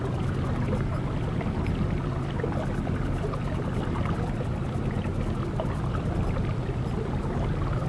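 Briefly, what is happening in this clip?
Water sloshing and splashing against the hull of a slow-moving bass boat, over a steady low rumble.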